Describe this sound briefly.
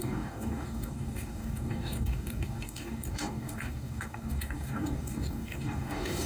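Feral tabby cat eating, faint chewing and mouth sounds with scattered small clicks.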